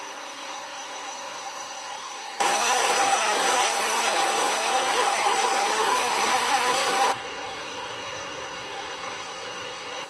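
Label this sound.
machine hum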